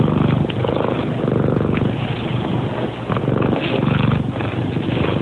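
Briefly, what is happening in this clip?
Domestic tabby cat purring steadily and softly.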